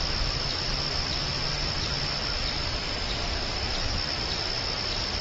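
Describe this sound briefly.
A steady high-pitched insect drone over quiet outdoor air.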